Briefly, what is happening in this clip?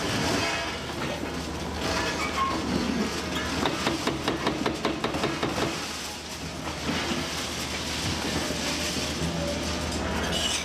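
Liebherr R954C demolition excavator's diesel engine running under load while its hydraulic crusher jaws chew reinforced concrete and rebar, giving a dense, uneven clatter of cracks, knocks and clanks over a steady engine hum.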